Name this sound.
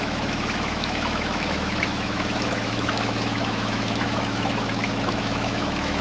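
outboard motor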